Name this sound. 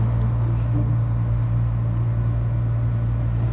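ship engine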